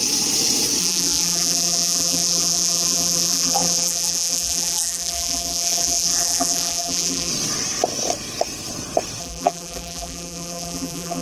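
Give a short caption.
Boiled river-snail meat frying with onions and tomatoes in a steel kadai, hissing and sizzling as it is stirred with a wooden spatula.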